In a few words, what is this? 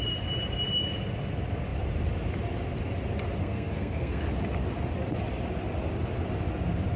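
vehicle engine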